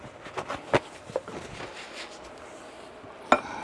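Light knocks and clatter of kitchen things being handled, with a sharper knock about three and a half seconds in. After it comes the quieter sound of a wooden spoon working through a glass bowl of pea salad.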